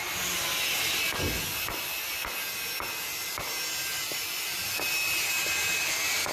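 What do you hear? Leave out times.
Hammer striking a wooden block set on top of a copper-clad ground rod, driving the rod into the soil.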